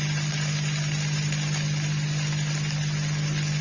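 Sliced cabbage, carrot and pepper sizzling steadily in hot oil in a frying pan, with a few faint crackles, over a steady low hum.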